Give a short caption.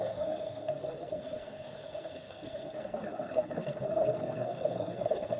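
Scuba diver breathing through a regulator underwater.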